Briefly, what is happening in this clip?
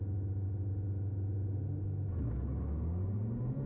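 Caterham Seven race car's engine heard from the cockpit, held at steady revs.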